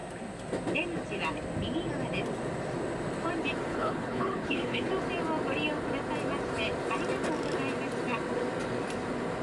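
Commuter train running, heard from inside a crowded car, with a voice speaking Japanese over the steady running noise. The running noise grows louder about a second or two in.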